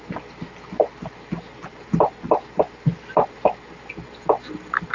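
Knife slicing a strawberry roll cake in a plastic tray: a dozen or so soft, irregular clicks and taps as the blade cuts and knocks against the tray.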